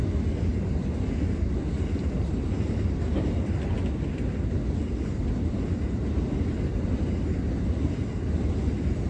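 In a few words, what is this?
freight train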